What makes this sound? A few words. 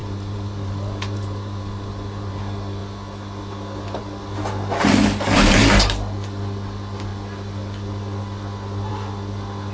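sewing machine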